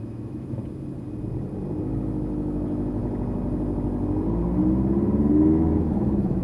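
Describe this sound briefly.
Car engine heard from inside the cabin, pulling away and accelerating.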